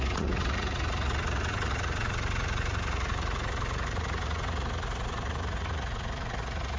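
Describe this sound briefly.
1992 Nissan Caravan's TD27 four-cylinder diesel engine idling with a steady low hum.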